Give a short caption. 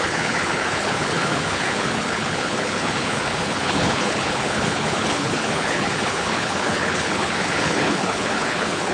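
Room tone: a steady, even hiss with no distinct sound events.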